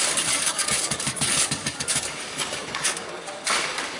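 Table football in fast play: a rapid run of clicks and knocks as the ball is passed and struck by the rod-mounted players and the rods clatter, with one sharp hit near the end.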